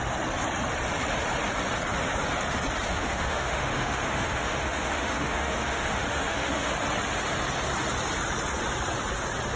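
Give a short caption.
A brook running high with rain runoff, its water rushing steadily.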